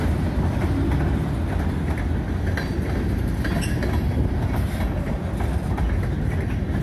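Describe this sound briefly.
Loaded freight train's covered hopper cars rolling past close by: a steady low rumble with wheels clicking over the rail joints.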